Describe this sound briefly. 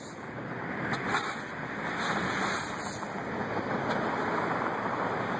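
Steady rushing wind noise on the microphone.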